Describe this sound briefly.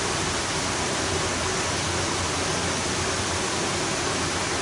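Steady, even rushing noise of an electric fan running, with a low hum underneath.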